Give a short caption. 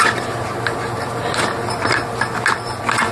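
Irregular light metallic clicks and taps of a screwdriver working against the small sheet-metal fan blades and mounting nuts of a film projector's motor, over a faint steady hum.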